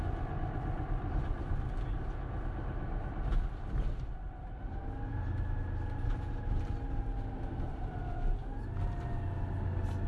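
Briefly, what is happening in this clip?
Mercedes-Benz Citaro Facelift city bus heard from on board: its diesel engine and automatic gearbox pulling away and accelerating.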